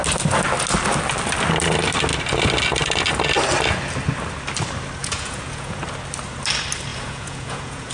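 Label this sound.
horse hooves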